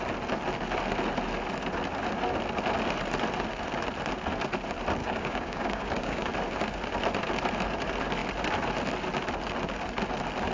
Was hoping to make loads of amazing recordings outside today but the British Summer was against me!